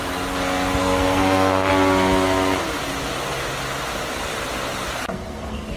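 Model airplane's propeller motor droning in flight, a steady buzz that shifts in pitch as the throttle or its distance changes; its pitch drops and it grows quieter a little over two and a half seconds in.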